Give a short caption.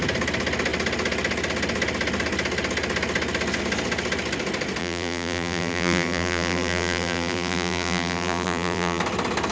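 Sonalika tractor's diesel engine running steadily while it drives a Gobind thresher through the PTO.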